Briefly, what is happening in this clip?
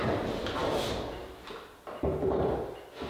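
A maple board being handled and pushed up into a ceiling box beam: wood scraping and rubbing.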